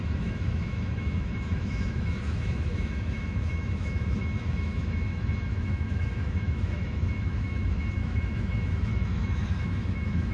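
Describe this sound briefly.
Train cars rolling past a grade crossing: a steady low rumble of wheels on the rails, with a faint steady high tone over it.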